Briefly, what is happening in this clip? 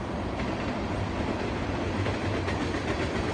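Freight train rolling past: the steady rumble and clatter of its cars on the rails.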